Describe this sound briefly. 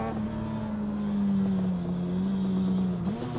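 Motorcycle engine running under way.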